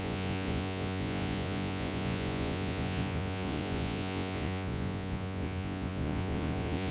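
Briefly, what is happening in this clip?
Steady machine hum over a constant rushing noise.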